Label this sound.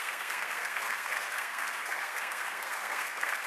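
audience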